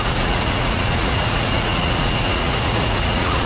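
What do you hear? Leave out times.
Steady rushing of a waterfall, with short bird chirps scattered over it and a thin, steady high-pitched tone throughout.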